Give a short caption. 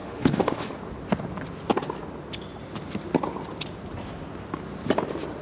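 Tennis rally on a hard court: rackets striking the ball and the ball bouncing.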